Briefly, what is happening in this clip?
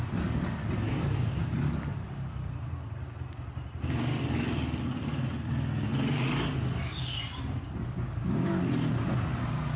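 Small step-through motorcycle's engine revving up and down again and again, the throttle worked to hold the bike up on its rear wheel in wheelies.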